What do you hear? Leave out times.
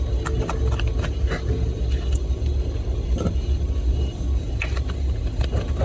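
Light scratching and rubbing with scattered small ticks as a cotton swab is worked over an iPod Nano's logic board, over a low steady hum.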